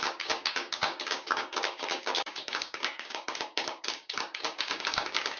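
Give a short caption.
Applause.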